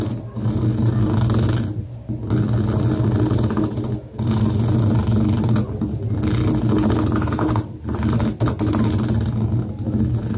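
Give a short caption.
Green plastic comb's teeth scratched and strummed with the fingers right at the microphone.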